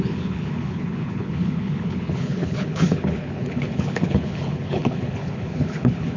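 Red-eared slider turtles moving about in a plastic tub of shallow water: scattered light clicks and taps, the loudest about five and a half seconds in, over a steady low background rumble.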